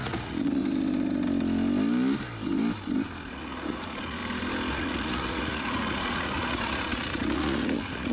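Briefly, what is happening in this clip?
2019 KTM 250 XC two-stroke dirt bike engine under way.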